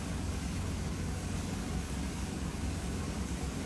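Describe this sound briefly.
Fleming motor yacht's diesel engines running steadily underway, a continuous low drone heard from inside the helm station.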